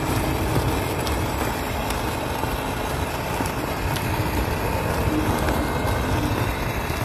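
Small electric RC crawler trucks driving on asphalt, their motors and gearing whining faintly under a steady low rumble, with a few light clicks.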